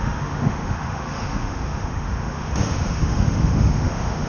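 Yamaha WR125 dirt bike engine running while riding over rough grass, with heavy wind noise on the microphone. A sharp knock comes a little under three seconds in, and the sound grows louder after it.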